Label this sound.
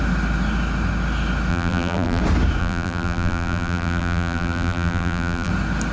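mechanical hum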